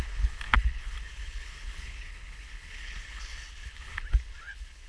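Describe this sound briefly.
Wind buffeting a helmet or body-mounted action camera's microphone while skiing downhill, over the hiss and scrape of skis on packed snow.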